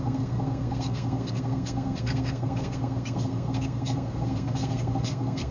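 Felt-tip marker writing on paper: a series of short, scratchy strokes, over a steady low hum.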